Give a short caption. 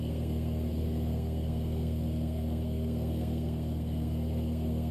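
Steady drone of a Cessna 182's engine and propeller in flight, with a rush of air.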